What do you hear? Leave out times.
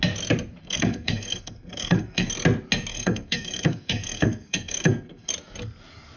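Hand ratchet wrench clicking in rapid, repeated strokes as the 24 mm nut on the rear shock bolt is backed off.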